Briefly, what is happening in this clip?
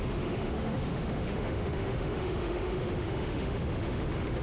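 Syma X5C-1 quadcopter's motors and propellers, heard through the drone's own onboard camera: a loud, steady buzz whose pitch wavers slightly up and down.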